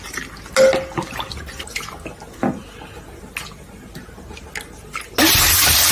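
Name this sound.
tap water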